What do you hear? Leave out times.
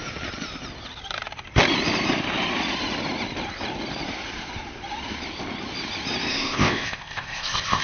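Traxxas Stampede XL-5 RC monster truck's brushed electric motor whining, its pitch sweeping up and down as the throttle is worked, over the noise of the tyres on dirt and gravel.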